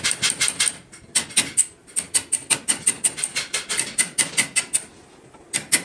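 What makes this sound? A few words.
hammer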